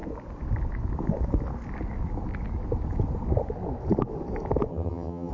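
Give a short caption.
Muffled underwater sound picked up by a submerged action camera: low rumbling and sloshing water with many small scattered clicks and knocks as a hand moves in the water.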